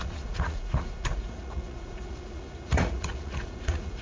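Metal pastry cutter chopping through a chicken and riced-potato mixture in a glass bowl, with irregular clicks and knocks as the blades strike the bowl, the loudest about three seconds in.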